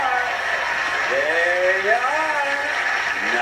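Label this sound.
bell and crowd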